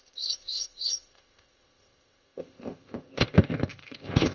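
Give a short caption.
Short high chirps of red-whiskered bulbuls at a nest with nestlings.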